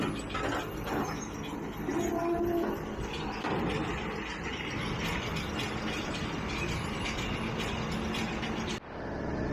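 Tractor and round baler running after dropping a bale, with clunks and a brief hydraulic whine as the baler's tailgate moves, then one loud bang about three and a half seconds in as the tailgate shuts. The engine then runs steadily as the baler pulls away. Near the end the sound cuts to a steadier vehicle rumble.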